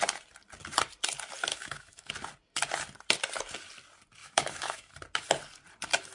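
A metal spoon stirring zucchini chunks coated in mayonnaise in a plastic bowl: irregular scrapes and clicks of the spoon against the bowl and the pieces.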